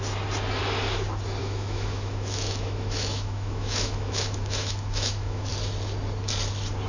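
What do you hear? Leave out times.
Muhle R108 double-edge safety razor cutting through lathered stubble on the neck.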